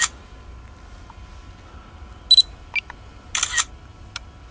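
Camera-shutter sound from the drone control app on a smartphone, heard twice: once just after the start and once about a second after a short high beep midway through, with a few small clicks in between. It signals photos being taken with the DJI Mavic Mini's camera.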